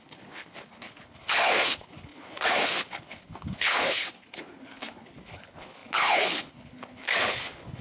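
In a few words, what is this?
adhesive tape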